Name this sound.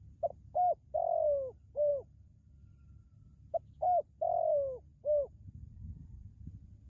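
dove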